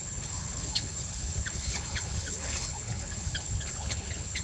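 Infant long-tailed macaque giving short, high squeaks scattered through, over a steady high-pitched insect drone and a low rumble of wind on the microphone.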